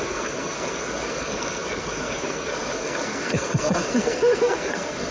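Shallow, clear river flowing over stones: a steady rush of water. A few short calls break in about three and a half seconds in.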